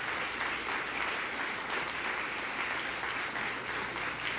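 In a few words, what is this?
applause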